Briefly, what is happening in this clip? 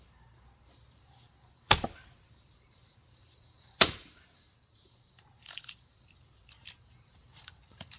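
Heavy splitting blows into wet, stringy firewood rounds.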